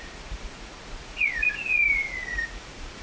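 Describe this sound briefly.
A hunting dog's beeper collar sounding its tracking call: a quick falling chirp, a short note.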